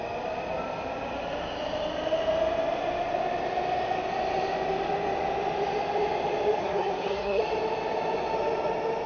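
Washington Metro subway train accelerating out of an underground station, a continuous rail rumble with the traction motors' whine slowly rising in pitch as it picks up speed.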